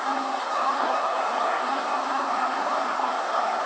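Steady rushing background noise with a faint low hum, unchanging throughout.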